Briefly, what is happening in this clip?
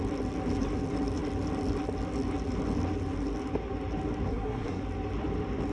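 Steady wind rush and tyre noise on a road bike's camera microphone, riding at about 28 mph, with a constant low hum running underneath.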